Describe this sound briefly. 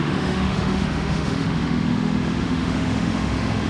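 Jet engine noise from an Airbus A320 (CFM56 engines) passing high overhead as it climbs out.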